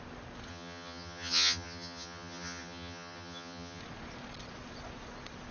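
Wooden toothpick scraping and picking grime from the gaps between the rubber keys of a Sony TV remote control: a short burst of scratchy clicks about one and a half seconds in, then a few faint ticks, otherwise near silence.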